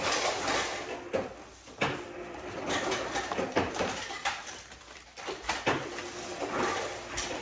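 Clear plastic takeout bag crinkling and rustling as food is unpacked from it, with light knocks of paper cups and containers being set down on the countertop.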